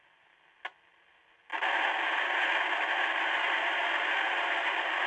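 Old AM radio tuned to 530 kHz hissing faintly with two sharp clicks, then, about one and a half seconds in, a loud burst of static lasting nearly four seconds that cuts off suddenly: corona discharge from a high-voltage transformer picked up by the radio as interference.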